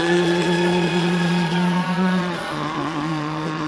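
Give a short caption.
Twin electric motors of an RC racing boat running at speed on a 6S battery, a steady whine with several harmonics. The pitch drops briefly and comes back up a few times as the throttle eases and opens again.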